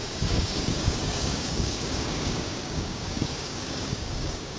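Steady rush of ocean surf, with wind buffeting the microphone in uneven low gusts.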